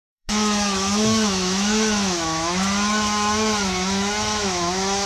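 Chainsaw cutting into a tree, its engine running at high revs with the pitch sagging and recovering every second or so as the chain bites.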